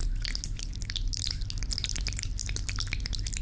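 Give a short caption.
Hands rubbing and moving right against the ears of a binaural microphone, giving a dense, fine crackling close to the ear.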